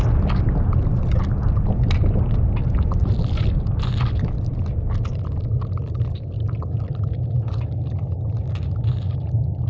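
Deep, slowed-down explosion rumble of a firecracker blast, trailing off slowly over many seconds with scattered crackles and ticks on top, then fading out near the end.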